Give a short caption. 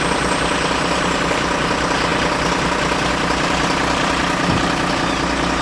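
MAN fire engine's diesel engine idling steadily.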